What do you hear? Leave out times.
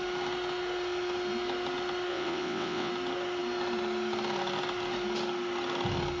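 Electric hand mixer running at a steady speed, a constant motor hum, its beaters churning cream in a steel bowl into butter.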